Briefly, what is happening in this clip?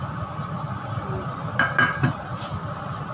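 Kitchenware clinking and knocking as a pancake is lifted from a small nonstick frying pan with a spatula and set on a plate.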